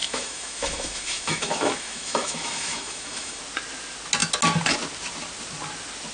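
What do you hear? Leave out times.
A webbing strap being handled and rustling at a sewing machine.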